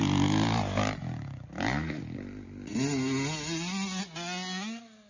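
Small youth dirt bike's engine revving hard under acceleration, its pitch climbing in steps before it falls away near the end.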